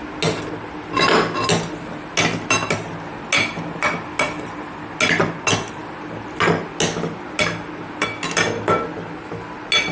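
A spoon mixing a chopped vegetable and sprout salad in a glass bowl, clinking against the glass in irregular taps, about two a second.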